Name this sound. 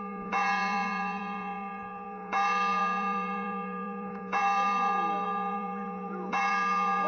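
church bell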